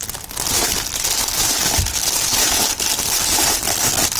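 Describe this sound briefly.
Clear plastic wrapping crinkling continuously as it is handled and pulled off a bundle of small plastic bags of diamond-painting drills, a dense crackle with many sharp crackles through it.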